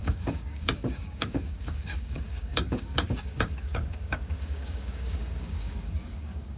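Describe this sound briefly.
Kitchen knife chopping cheese on a wooden cutting board.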